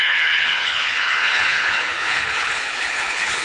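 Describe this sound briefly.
Aer Lingus twin-engine jet airliner taking off and climbing out overhead, its engines at take-off thrust.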